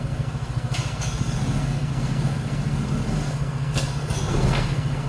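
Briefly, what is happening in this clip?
Small go-kart engines idling, a steady low drone with a few scattered clicks and knocks.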